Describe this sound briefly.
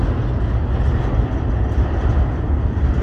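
CSX double-stack intermodal container cars rolling slowly past: a steady low rumble of steel wheels on rail, with scattered clacks and knocks.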